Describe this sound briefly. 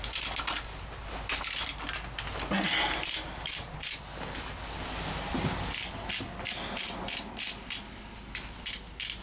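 Ratchet wrench clicking as it tightens a bolt on an engine oil pump.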